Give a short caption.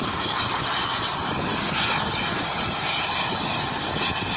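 Mexican Navy military helicopter running on the ground, its turbine engine and rotor making a loud, steady noise.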